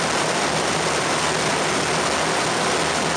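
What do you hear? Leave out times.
The four Merlin V12 engines of an Avro Lancaster bomber running steadily together on the ground, propellers turning, holding a constant speed with no rev-up.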